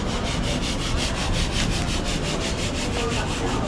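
Rhythmic scraping or rasping, about six strokes a second, over the low rumble of a busy street.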